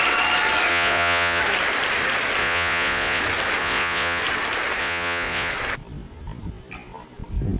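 Applause, loud and continuous, cutting off suddenly about six seconds in. A quieter stretch follows, with a low knock near the end.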